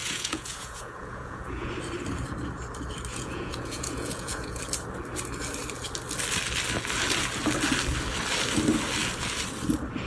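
Reformed gym chalk with glitter crunching and crumbling as hands rub and squeeze it through loose chalk powder, a steady gritty scraping full of small crackles. About halfway through, the crunching turns crisper and louder as a stack of chalk chunks is squeezed together.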